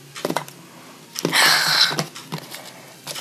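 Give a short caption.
Small plastic toy pieces clicking and tapping as they are handled, set down on a tabletop and dropped into a small plastic bin.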